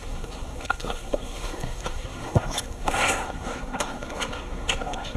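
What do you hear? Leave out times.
Close-miked eating by hand.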